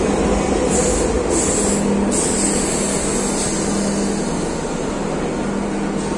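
Madrid Metro Serie 5500 train pulling into the platform and slowing to a stop. It is a steady running rumble with a hum, broken by several short hisses in the first half.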